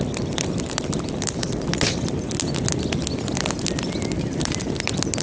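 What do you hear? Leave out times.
Wood log fire crackling.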